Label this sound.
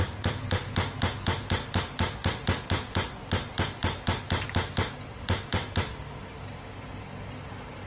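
hammer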